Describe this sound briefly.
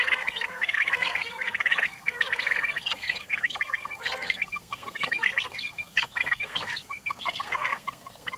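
Recorded common quail calls, many birds calling over one another in fast, repeated notes.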